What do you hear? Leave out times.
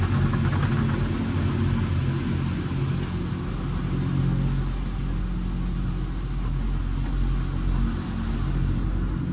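Peco tunnel car wash heard from inside the car: water spray hissing over the glass and wash brushes working over a low rumble of machinery.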